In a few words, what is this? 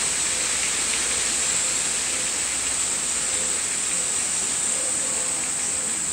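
background noise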